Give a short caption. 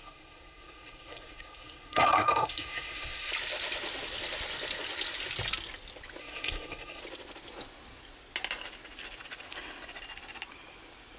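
Canned garbanzo beans being drained and rinsed in a strainer at a kitchen sink: a clatter of can and strainer.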